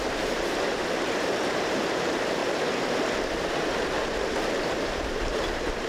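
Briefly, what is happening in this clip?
Mountain river rushing over rapids and stones: a steady, even rush of water with no change in level.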